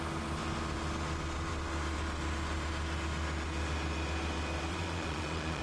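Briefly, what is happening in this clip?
Kubota L1-452 tractor's diesel engine running at a steady speed while driving a Trimax Pro-Cut S4 rotary mower cutting grass, heard from the driver's seat.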